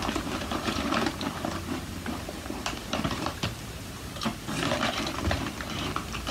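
Ridged potato chips crunching as they are bitten and chewed: faint, rapid crisp cracks, in a cluster near the start and again about two-thirds of the way through.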